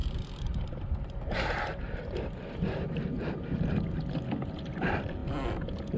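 Water lapping and trickling against a plastic kayak's hull, with two short, louder rushes of noise, one about one and a half seconds in and one about five seconds in.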